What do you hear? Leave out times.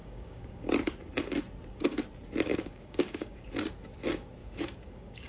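A person biting and chewing a stick of hard clear ice coated in matcha powder: runs of sharp crunches, several in quick succession, with short pauses between bites.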